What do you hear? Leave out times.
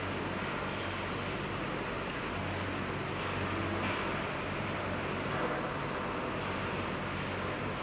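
Sawmill machinery running steadily, a low hum under even mechanical noise.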